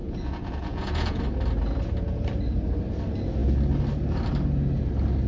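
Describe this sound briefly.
Service bus heard from on board while in motion: steady engine and road rumble with frequent rattles and creaks from the body.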